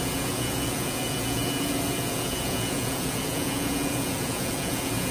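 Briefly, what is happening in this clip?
Steady din of factory machinery on a corrugated plastic pipe production line running continuously, with a constant low hum and a faint high whine over an even mechanical noise.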